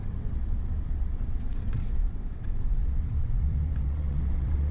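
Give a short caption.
Car engine and road noise heard from inside the cabin while driving, a steady low rumble whose engine note slowly rises and falls several times as the car speeds up and eases off.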